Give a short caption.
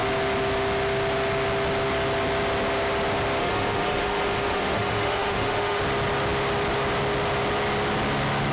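Suzuki 15 hp outboard motor running steadily at speed.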